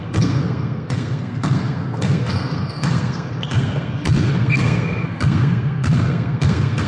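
A basketball dribbled steadily on a hard gym floor, about a bounce and a half per second, each bounce echoing, with a few brief high squeaks between bounces.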